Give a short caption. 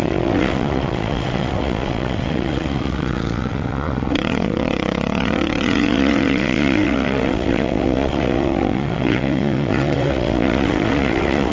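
Racing engines revving hard, their pitch rising and falling over and over with gear changes and throttle, several overlapping.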